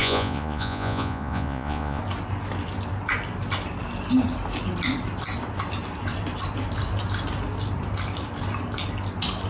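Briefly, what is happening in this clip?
Close-miked mukbang eating sounds: two people chewing rice, adobo, fried chicken and pineapple eaten by hand, with wet lip smacks and many small clicks, a few of them louder. A low steady hum sits underneath.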